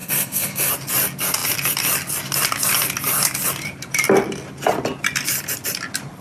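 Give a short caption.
Aerosol spray paint can hissing in long and short bursts as paint is sprayed, with about four sharp knocks of cans or tools being handled on a wooden table.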